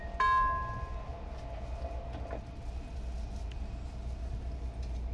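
The last note of a train's onboard announcement chime rings out and fades within the first second, leaving the steady low rumble of the train running, heard inside the passenger car, with a few faint clicks from the wheels.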